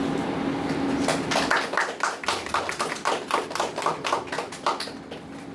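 Hands clapping in quick, even applause, about five claps a second, starting about a second in and stopping about four and a half seconds in.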